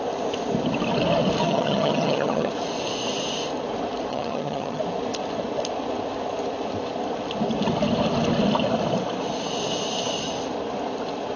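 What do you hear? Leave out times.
A scuba diver breathing through a regulator underwater: a short high hiss on each inhale alternating with a bubbly rush of exhaled air, about four slow breaths.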